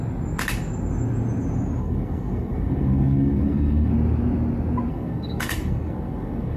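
Shutter of a Canon EOS R mirrorless camera firing twice, about five seconds apart, each a single sharp click, over a steady low background rumble.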